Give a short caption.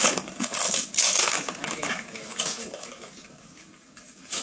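Foil-wrapped 2015 Bowman Draft baseball card packs crinkling in repeated bursts as they are handled and stacked.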